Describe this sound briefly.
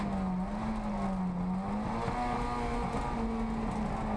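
Volkswagen Golf race car's engine heard from inside the stripped cabin under full throttle.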